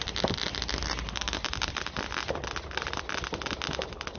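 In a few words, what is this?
fireworks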